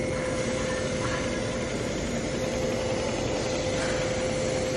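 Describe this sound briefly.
Steel tube mill line running: motor-driven forming rolls turning steadily, a continuous mechanical rumble with a faint steady hum.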